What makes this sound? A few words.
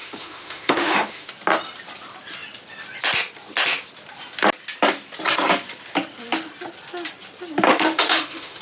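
nail gun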